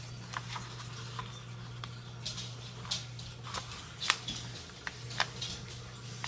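Thin printer paper rustling and crackling as hands fold a square corner to corner into a triangle and smooth it down: a string of faint, scattered ticks and crinkles, over a low steady hum.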